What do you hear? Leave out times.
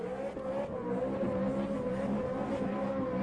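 BMW M3 (E92) V8 engine revving hard while the car drifts in circles, the revs rising and falling constantly.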